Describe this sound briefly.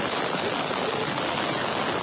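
Steady hiss of heavy rain and flowing floodwater.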